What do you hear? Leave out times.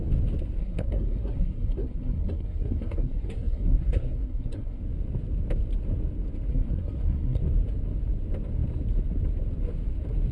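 Off-road vehicle heard from inside the cabin, driving down a rough dirt trail: a steady low rumble of engine and tyres, with scattered rattles and knocks as it bumps over rocks.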